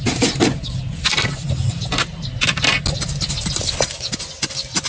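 Irregular scrapes and knocks of a knife blade jabbed and dragged through dry, packed soil to dig out a pit, over a low rumble that fades near the end.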